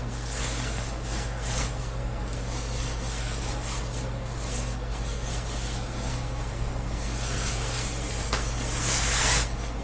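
Cloth bow sock rustling as it is worked off a bow, in faint, scattered rubs and light handling clicks, with a louder rustle near the end.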